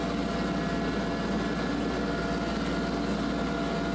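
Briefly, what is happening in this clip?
Engine of a small four-wheel-drive tractor running at a steady speed while it drives across the field, heard close up from the seat.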